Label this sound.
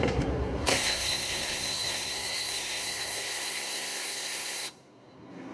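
electric ratchet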